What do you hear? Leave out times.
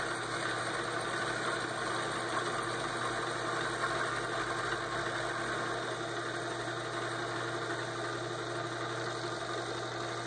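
Vertical milling machine running steadily while an end mill cuts a flat on a small metal part held in an indexing fixture.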